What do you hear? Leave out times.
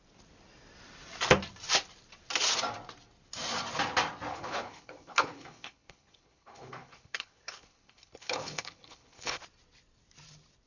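Sheet-metal parts inside a furnace cabinet being handled: a series of sharp knocks and clunks.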